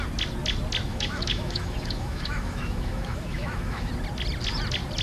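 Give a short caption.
Wild birds calling.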